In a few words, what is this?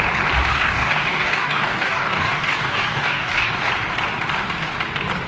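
applause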